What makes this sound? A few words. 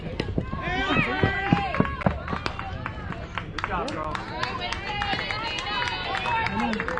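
cheering crowd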